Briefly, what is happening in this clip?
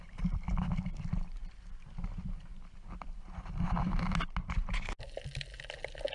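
Sea water sloshing and gurgling around a waterproof action camera bobbing at the surface.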